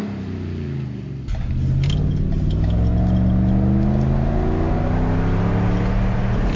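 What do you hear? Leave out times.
Ram 1500's Hemi V8 revving hard and easing off again and again as the pickup is driven around a field, the engine note rising and falling over and over. There are several sudden cuts between passes.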